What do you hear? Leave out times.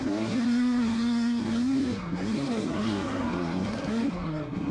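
KTM dirt bike engine revving hard under load, its pitch rising and falling again and again with the throttle.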